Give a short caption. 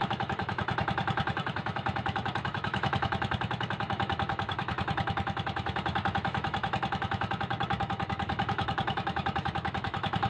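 Small engine of a motorized outrigger fishing boat (bangka) running steadily at trolling speed, with a fast, even firing beat.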